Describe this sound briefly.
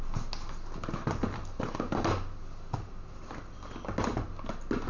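Irregular light taps and clicks.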